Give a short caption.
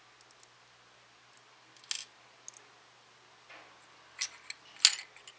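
Plastic LEGO bricks clicking and clattering as they are handled and snapped together on a wooden tabletop.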